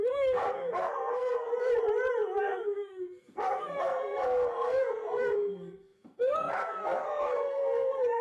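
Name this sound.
dog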